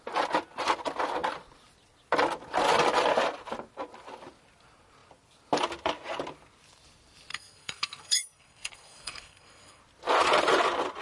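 Socket ratchet on a long extension clicking in four quick bursts as bolts are worked loose on the underside of a Case 4230 tractor. A single sharp metal clink with a brief ring comes between the third and fourth bursts.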